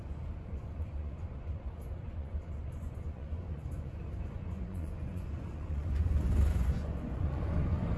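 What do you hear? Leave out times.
City bus heard from inside the cabin.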